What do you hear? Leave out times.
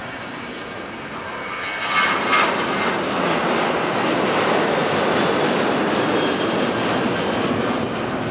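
Boeing 737 twin jet engines at takeoff thrust as the airliner climbs out overhead.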